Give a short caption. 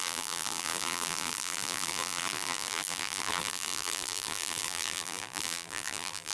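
A bag of flour crinkling and rustling as it is emptied into a bowl of beaten eggs, with the flour pouring out.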